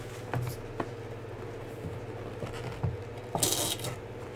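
Light handling of a cardboard trading-card box: a few soft taps and clicks, then a brief scraping rustle about three and a half seconds in as the lid is slid off. A faint steady hum sits underneath.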